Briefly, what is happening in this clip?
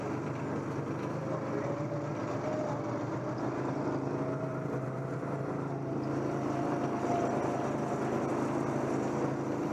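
Side-by-side utility vehicle's engine running steadily as it drives over rough grass, heard close up from the vehicle itself.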